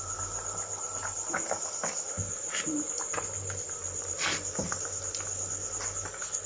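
Crickets trilling steadily in one high, even tone, with a few faint knocks and scrapes as a clay cooking pot is handled and lifted off a wood fire.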